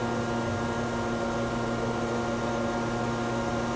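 Okamoto PSG-125 hydraulic surface grinder running through its wheel-dressing cycle: a steady hum with several steady tones.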